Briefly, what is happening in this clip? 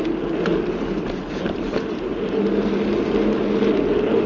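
Steady road and traffic noise heard from a moving bicycle.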